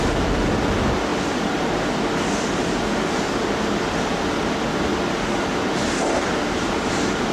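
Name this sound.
room noise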